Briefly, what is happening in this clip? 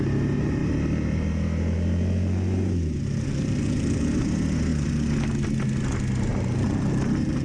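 Single-cylinder trail bike engine running under way, heard from the bike being ridden, at a steady pace.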